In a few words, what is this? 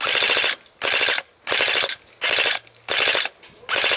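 airsoft gun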